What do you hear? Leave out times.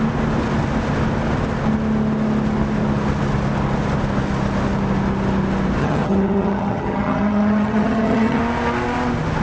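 Infiniti G35 coupe's 3.5-litre V6, heard from inside the cabin, pulling through the gears of a manual gearbox.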